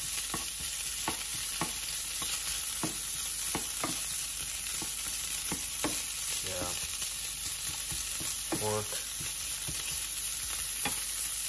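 Diced leftover roast pork and garlic sizzling in oil in a nonstick frying pan as it warms through. It is stirred with a silicone spatula that taps and scrapes against the pan about once a second.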